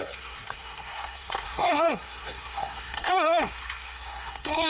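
Metal ladle stirring and scraping seafood in a steel wok, with sharp clicks of metal on metal over the steady sizzle of frying. Three short vocal exclamations, without words, break in.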